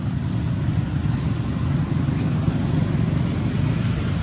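Steady background rumble like road traffic, with a faint high hiss above it.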